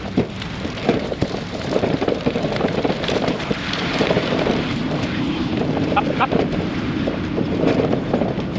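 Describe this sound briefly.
Low wooden-deck utility trailer rolling over a hay field behind a pickup truck, making a steady rattling noise, with a few sharp thuds as small square hay bales are set on its deck.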